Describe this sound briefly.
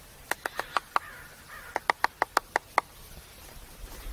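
A nuthatch pecking at the wood in a hole in a dead tree.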